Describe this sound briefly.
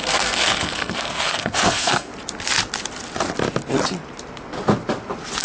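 Plastic wrapping and foil trading-card pack wrappers crinkling and tearing in irregular rustles as a sealed card box is opened and its packs handled.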